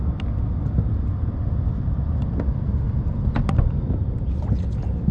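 Steady low rumble of wind on the microphone and moving river water, with a few sharp clicks and knocks as heavy fishing rods are handled.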